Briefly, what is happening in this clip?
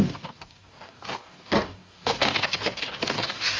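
Paper tea packets being torn open and loose dry tea leaves poured out onto a counter.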